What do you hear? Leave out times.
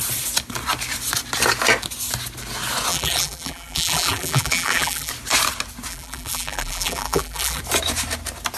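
Sheets of white cardstock and patterned paper being handled and slid over a craft mat: irregular rustling and crackling of paper.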